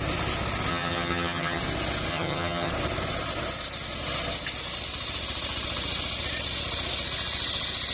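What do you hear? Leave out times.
Homemade circular saw bench ripping a log lengthwise: the blade's high, steady cutting noise over the constant hum of the drive motor.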